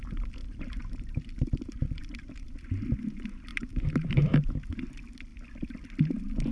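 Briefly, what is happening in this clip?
Muffled underwater sound picked up by a camera held below the surface: a steady low water rumble with gurgling swells and occasional sharp knocks.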